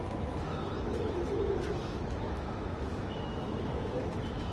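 Domestic pigeons cooing now and then over a steady low background rumble, with a faint high bird chirp or two near the end.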